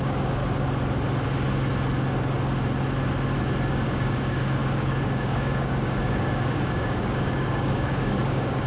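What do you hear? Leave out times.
Cessna 180's six-cylinder Continental O-470 engine and propeller droning steadily in flight on the landing approach.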